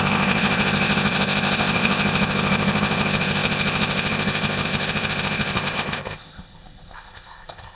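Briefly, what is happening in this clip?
Tohatsu 3.5 HP single-cylinder four-stroke outboard running steadily in a test barrel of water.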